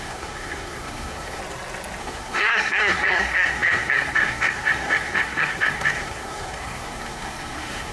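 A mallard hen quacking in a quick run of about a dozen quacks over some three and a half seconds. The run begins about two and a half seconds in and fades toward the end, the mallard's typical descending call.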